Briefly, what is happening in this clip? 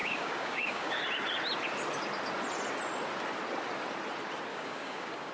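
A small woodland stream babbling over rocks.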